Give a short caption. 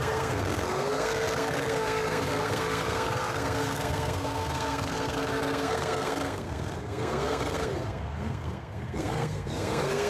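Several V8 demolition derby cars running hard, their engines revving up and down as they ram and push one another.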